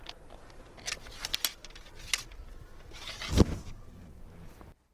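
Ramrod being worked down the bore of a Pedersoli Pennsylvania long rifle to seat the ball on the powder: repeated scraping and clicking of the rod in the barrel, with a heavier knock about three and a half seconds in. The sound cuts off suddenly near the end.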